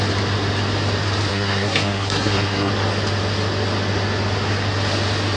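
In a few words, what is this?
machine hum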